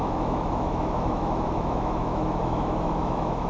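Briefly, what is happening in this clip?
Steady low rumble with a faint hum: the background noise of an indoor ice rink.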